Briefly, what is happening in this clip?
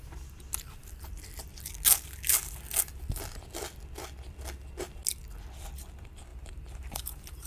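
A crisp chip being bitten and chewed close to the microphone. Sharp crunches come in three main bursts of several each, with quieter chewing crackle between them.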